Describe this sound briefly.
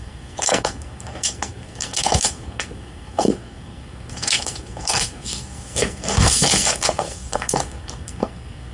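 Clear plastic shrink wrap on a sealed box of 5.25-inch floppy disks crinkling as the box is handled, in short irregular bursts, with a few sharp clicks of the box being set down or gripped.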